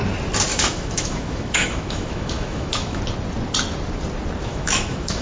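Boiled crawfish being peeled by hand: shells cracking and snapping in short, sharp, irregular clicks, with a faint wet squish.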